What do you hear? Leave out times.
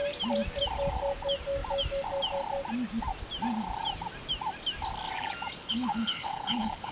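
Bush ambience of several wild animals calling over and over at once.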